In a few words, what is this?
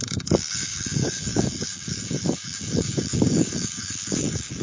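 fishing reel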